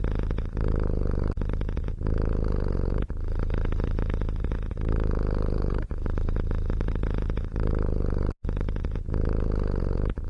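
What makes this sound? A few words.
cat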